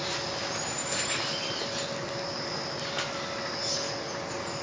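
Steady outdoor background noise with a faint steady hum. A thin, high whistled call sounds once just under a second in and lasts about a second, with a few faint clicks.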